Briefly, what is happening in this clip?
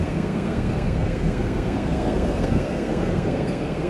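Road traffic in a busy city street heard from a moving bicycle: motor vehicle engines and tyre noise.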